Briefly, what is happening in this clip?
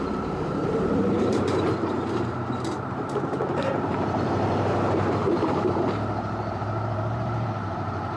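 Periodical cicada chorus: one steady, even high drone from many cicadas together.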